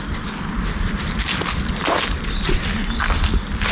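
Footsteps of a person walking, a few soft steps, with a bird chirping briefly near the start.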